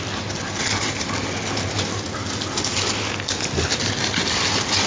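Two small dogs scampering across grass and dry leaves: light, irregular pattering and rustling of paws, with scattered small crackles and taps.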